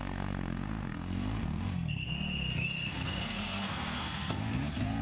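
Dirt bike engine revving up and down repeatedly on a steep dirt climb, its pitch rising and falling with the throttle. A brief high steady tone sounds about two seconds in.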